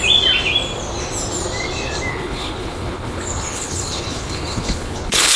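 Woodland birdsong: several small birds chirping and whistling in short calls over a faint steady hiss. Near the end it cuts sharply to a much louder rustling and crackling of dry twigs and leaf litter being handled.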